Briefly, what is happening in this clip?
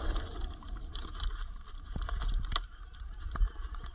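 Wind buffeting the camera's microphone over the clatter and rattle of a Cube Stereo e-mountain bike ridden fast down rough enduro trail.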